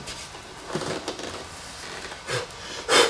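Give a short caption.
Foam model-airplane fuselage being pulled out of its fitted styrofoam packing tray.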